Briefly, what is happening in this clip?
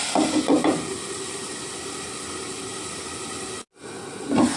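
Minced beef and onion sizzling as they fry in oil in a nonstick frying pan, with scattered taps and scrapes of a utensil stirring them. The sizzle changes abruptly a few times.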